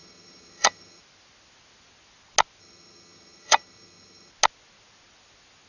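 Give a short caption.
Five sharp computer mouse clicks, irregularly spaced, with nothing else heard between them.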